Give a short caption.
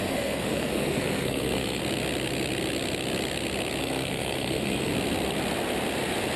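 A de Havilland Tiger Moth's four-cylinder engine and propeller running in flight, mixed with heavy wind rush over the wing-mounted camera.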